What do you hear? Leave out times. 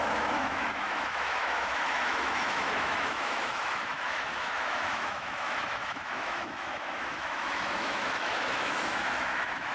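Cars going past on a highway with horns honking.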